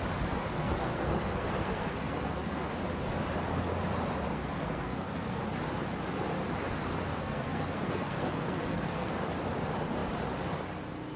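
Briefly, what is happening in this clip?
Rushing floodwater from the swollen DuPage River pouring over a riverside walkway, with wind on the microphone.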